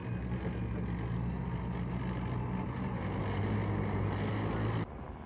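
CVR(T) tracked armoured vehicle driving fast over dirt, its engine running steadily under load with the tracks clattering. The sound cuts off abruptly about four and a half seconds in.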